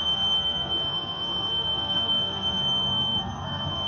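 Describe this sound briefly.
Golf cart's reverse warning buzzer sounding a steady high-pitched tone.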